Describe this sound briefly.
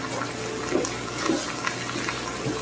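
Vegetables cooking in an oiled skillet: a low, steady sizzle and hiss with scattered small pops as the cabbage and peas heat through.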